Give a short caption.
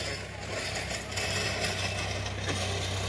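Tractor engine running steadily under load while working a rotary tiller through dry soil.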